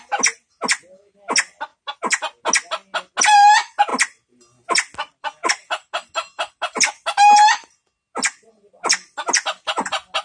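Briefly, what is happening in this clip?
Caged fowl clucking in quick, short notes.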